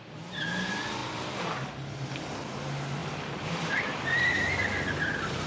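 A car's engine running hard as it drives off, its tyres squealing: a short squeal about half a second in and a longer one from about four seconds in.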